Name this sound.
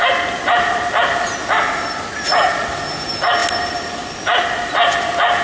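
dog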